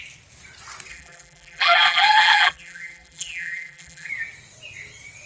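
A rooster crows once, short and loud, about two seconds in. Small birds chirp softly before and after it.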